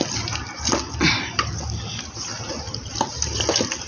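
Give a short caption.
Wooden spoon knocking and scraping against an aluminium cooking pot while stirring chicken pieces.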